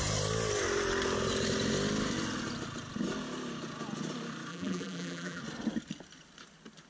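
Dirt bike engine revving hard on a steep wall climb, its note wavering under load, then dying away over the next few seconds as the bike stalls out on the slope.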